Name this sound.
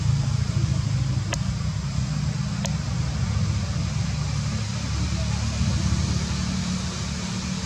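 background noise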